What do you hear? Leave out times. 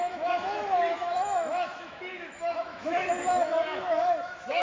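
Indistinct overlapping voices of coaches and spectators calling out.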